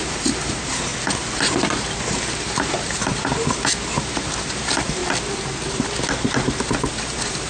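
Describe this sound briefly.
A thin rod stirring heated Epsom salt crystals in a metal spoon, clicking and scraping against the spoon in faint, irregular little clusters.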